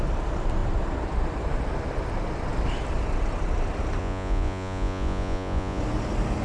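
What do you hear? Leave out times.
City street traffic: a steady hum of road noise.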